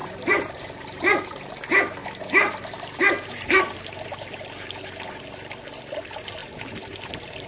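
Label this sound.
fountain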